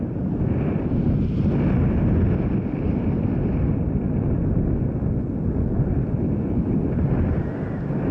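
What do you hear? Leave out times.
Wind buffeting the microphone over the steady noise of a moving vehicle.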